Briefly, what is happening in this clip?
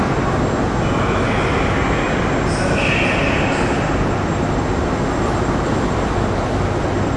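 A Moscow Metro train running through the station: a steady low rumble carried through the vaulted hall, with faint higher whines that come and go.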